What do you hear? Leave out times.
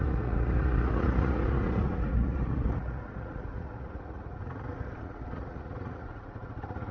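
Motorcycle engine heard from the rider's seat, pulling through the gears.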